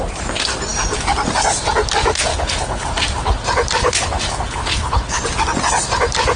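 A dog panting and making short sounds in a few brief bouts about two seconds apart, over a steady low rumble.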